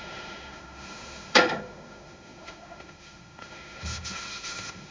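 A single sharp metallic clink with a short ring, from a metal part set down, about one and a half seconds in. Near the end a cloth rag rubs around inside an aluminium shovelhead cylinder head's combustion chamber, wiping off the just-lapped valve seat.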